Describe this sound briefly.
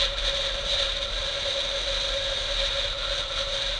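Motorcycle engine running steadily at cruising speed, under wind and road rumble on a helmet-mounted camera.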